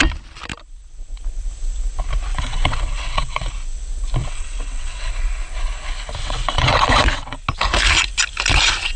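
Leaves and twigs brushing and scraping against the handheld camera. There are loud rustling bursts right at the start and again about six and a half to eight and a half seconds in, with softer rustling between.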